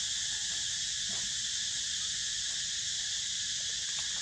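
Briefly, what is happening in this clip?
Dense, steady high-pitched drone of a forest insect chorus, broken by three brief gaps of silence.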